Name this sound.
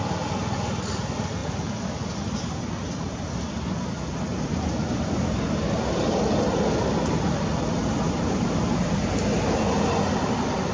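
background noise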